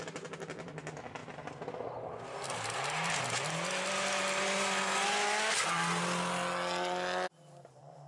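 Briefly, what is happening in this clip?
Rally cars at speed on a special stage, one after another, engines revving hard and climbing in pitch through the gears.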